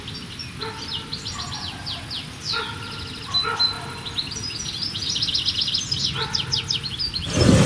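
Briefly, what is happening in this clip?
Birds chirping and trilling over a low hiss.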